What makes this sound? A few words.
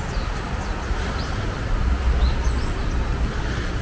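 bird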